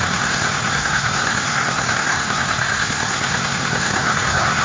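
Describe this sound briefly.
Opel Astra F's X16SZR 1.6-litre eight-valve four-cylinder petrol engine idling steadily.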